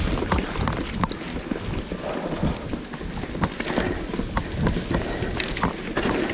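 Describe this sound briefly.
Mountain bike riding over a dirt trail: wind buffeting the microphone with a steady rumble, and constant rattles and knocks from the bike over rough ground.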